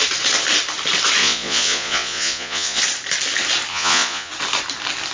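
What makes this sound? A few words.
plastic packet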